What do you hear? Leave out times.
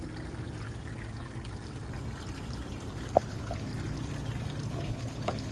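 Water trickling and splashing steadily from a garden water feature.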